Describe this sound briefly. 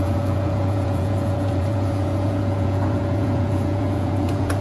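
A kitchen appliance's steady hum, with a faint high tone held throughout.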